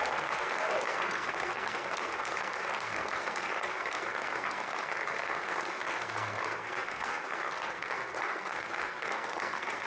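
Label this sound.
audience applause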